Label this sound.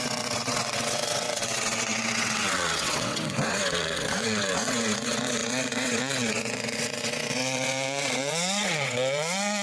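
scooter engine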